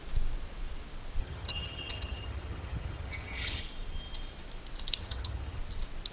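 Computer keyboard typing: quick clusters of keystrokes with short pauses between them, as a terminal command is entered.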